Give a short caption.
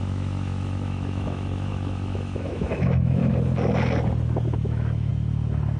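Motorcycle engine running at a steady speed while riding.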